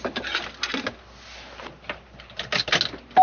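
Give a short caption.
Silverado door chime sounding through the separate chime speaker wired into the iDatalink Maestro harness.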